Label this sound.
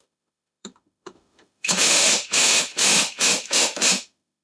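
ratchet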